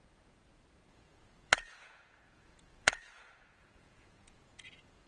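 Two shots from a .45 ACP M1911 pistol firing handloaded rounds, about a second and a half apart, each a sharp crack with a brief ringing tail. A few faint clicks follow near the end.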